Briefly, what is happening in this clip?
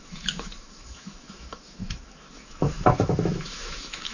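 A person chewing soft cooked pumpkin close to the microphone.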